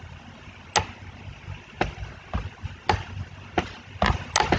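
Computer mouse clicking, about eight short sharp clicks at irregular intervals, over a faint low hum.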